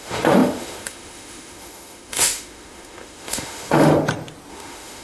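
A revolver handled on a wooden tabletop: four sharp knocks and clicks, the first and last the loudest, each dying away quickly.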